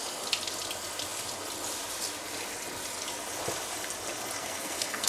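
Kitchen tap running steadily into a sink while hands wash plant roots under the stream, with a few faint clicks.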